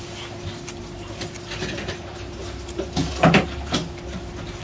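Yorkshire terrier giving a couple of brief whimpers or snuffles about three and a half seconds in, while its ear is cleaned. Faint clicks and rustles of handling sit over a steady low hum.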